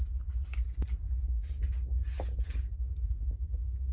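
A baby bottle of milk is set down on a blanket-covered wicker basket: a few soft clicks and light rustling, the largest just past the middle, over a steady low hum.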